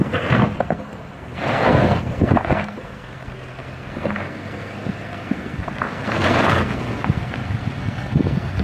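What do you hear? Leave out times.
2024 Subaru Crosstrek's flat-four engine running low and steady as the car crawls over a rutted, rocky dirt trail. Its tyres crunch on gravel and knock over stones throughout, louder in a few stretches.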